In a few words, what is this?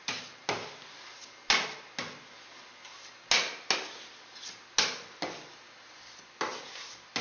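plastering knife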